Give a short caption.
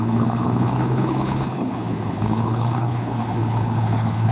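Diesel tractor engine running under load as the tractor churns through mud, its pitch rising and falling.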